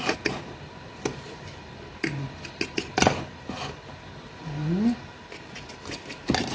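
Fork clicking and scraping against a bowl while beating egg and grated parmesan together, irregular taps in bunches, stirred until the mixture thickens.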